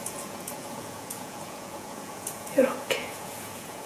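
Soft rustling of a knitted sweater being handled and turned to show its inside, with a few light clicks. A brief murmur of voice comes about three seconds in.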